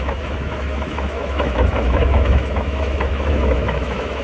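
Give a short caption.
Shantui crawler bulldozer's diesel engine running steadily under load as the dozer pushes crushed rock with its blade.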